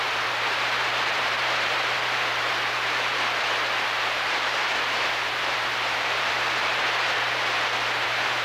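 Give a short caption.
CB radio receiver on the 11-metre band at 27.025 MHz, hissing steadily with open-squelch band static and a constant low hum, no station coming through.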